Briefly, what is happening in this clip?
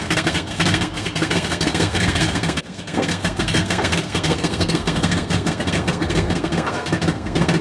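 The V8 engine of a 1978 Chrysler New Yorker running, mostly idling, as the car pulls away under light throttle.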